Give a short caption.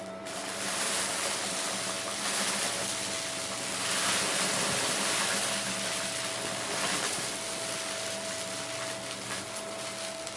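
Upright vacuum cleaner running with a steady whine.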